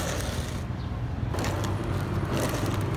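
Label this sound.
ride-on toy car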